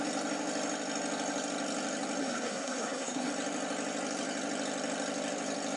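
UZAM-412 inline-four engine idling steadily at a fast idle, with too many idle revs, while its carburettor idle is being adjusted. It is heard through a television's speaker, thin and without its low end.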